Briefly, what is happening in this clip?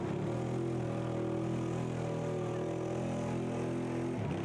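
Monster mud ATV on giant tyres with its engine revving hard under load as it churns through deep mud.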